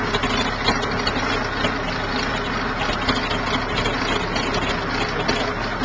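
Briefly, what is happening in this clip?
Porsche 917's air-cooled flat-twelve racing engine running steadily just after firing up, on its first run in about 30 years.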